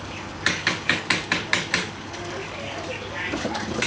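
A quick run of about seven sharp, clicky knocks, roughly five a second. The knocks stop about halfway through and a quieter background is left.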